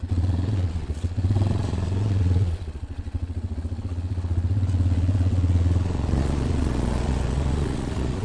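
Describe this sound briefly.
ATV engine running while riding a muddy, rutted trail, its pitch rising and falling with the throttle.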